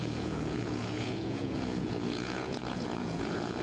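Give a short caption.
Speedway motorcycle's 500 cc single-cylinder methanol engine running loud and hard, its pitch repeatedly rising and falling as the throttle is worked.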